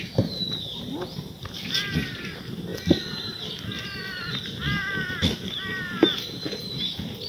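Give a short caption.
A herd of Korean black goats bleating on and off.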